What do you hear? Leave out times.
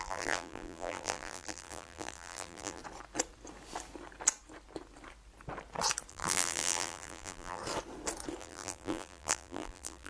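Close-miked biting and chewing of a crisp pan-fried flatbread: repeated sharp crunches and crackles, with a handful of louder bites spread through.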